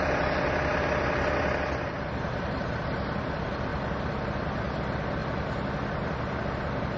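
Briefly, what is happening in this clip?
Engines idling steadily.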